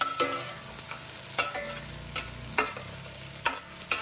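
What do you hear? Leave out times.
Sliced onions frying in oil in a stainless steel pot, giving a steady sizzle, while a metal spatula stirs them with irregular scrapes and clinks against the pot that ring briefly. The onions are being lightly fried with whole garam masala, not yet browned.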